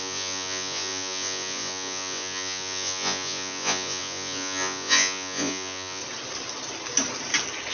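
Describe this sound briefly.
Sliced onions sizzling in hot mustard oil in a metal kadhai over a high flame, browning toward golden, with a steady hiss. A metal ladle stirring them gives irregular sharp scrapes and knocks against the pan.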